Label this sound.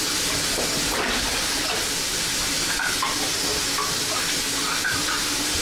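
running water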